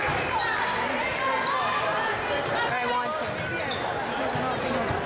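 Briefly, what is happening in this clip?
Basketball game sound in a gymnasium: a ball bouncing on the hardwood floor among indistinct voices of players and spectators calling out, with the echo of a large hall.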